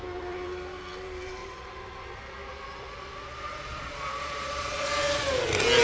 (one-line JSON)
{"title": "Lillingstone Dayrell with Luffield Abbey, UK - British Motorcycle Grand Prix 2016 ... moto two ...", "date": "2016-09-02 10:50:00", "description": "moto two ... free practice one ... International Pit Straight ... Silverstone ... open lavalier mics on T bar ...", "latitude": "52.07", "longitude": "-1.02", "altitude": "149", "timezone": "Europe/London"}